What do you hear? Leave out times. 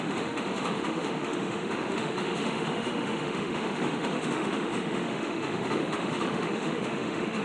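New York City subway train running past with a loud, steady rumble and rattling of wheels over the rails. A high-pitched wheel squeal rides on top and shifts pitch in steps several times.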